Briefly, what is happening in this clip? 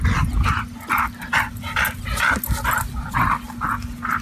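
Small dog barking at thunder.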